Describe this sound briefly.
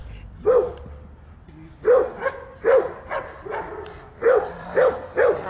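Belgian Shepherd guard dog barking repeatedly, mostly in quick runs of two or three barks.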